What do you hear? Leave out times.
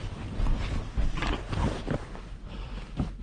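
Rustling and scattered light knocks from a backpack and clothing being handled and bumped about, over a faint steady low hum.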